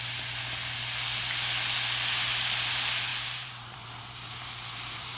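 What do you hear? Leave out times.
Tofu scramble frying in a skillet, sizzling steadily, with a few light clicks and taps.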